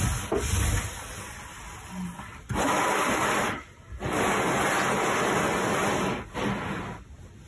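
An assembled cardboard jigsaw puzzle being slid and turned around on a tabletop by hand, scraping over the table. Short rubs come first, then two longer scraping stretches from about two and a half seconds in.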